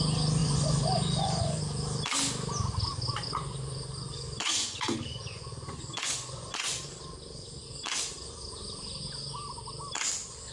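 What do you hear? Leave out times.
A WE M1911A1 gas blowback airsoft pistol firing about a dozen single shots, one at a time at irregular gaps, each a sharp crack from the gas valve with the slide snapping back. The gas charge is weak and nearly used up. Birds chirp in the background.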